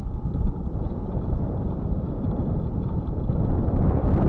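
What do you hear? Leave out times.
Wind buffeting the microphone of a moving camera.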